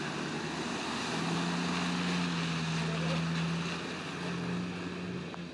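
Off-road racing 4x4's engine pulling hard at steady high revs, over a rushing noise of mud and water spray thrown by the spinning tyres. The engine eases off near the end.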